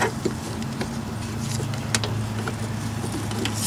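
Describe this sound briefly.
Scattered light clicks, taps and rubbing of plastic and rubber parts under gloved hands as the headlight bulb socket is handled and turned, over a steady low hum.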